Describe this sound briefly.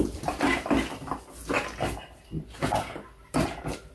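Small cardboard box being picked up and handled.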